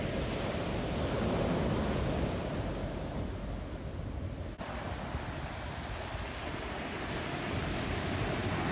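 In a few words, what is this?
sea waves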